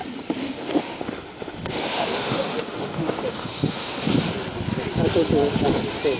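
Thin plastic bags rustling and crinkling as they are handled close by, loudest from about one and a half to four and a half seconds in, with voices talking in the background.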